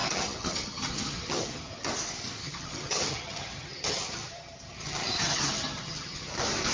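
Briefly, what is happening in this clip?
Gloved punches landing on a hanging heavy bag in quick, irregular flurries of thuds, in a large echoing gym hall.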